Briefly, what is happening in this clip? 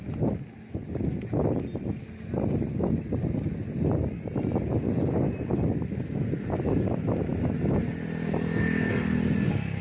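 Road traffic crossing a bridge: a steady rumble broken by many irregular thumps.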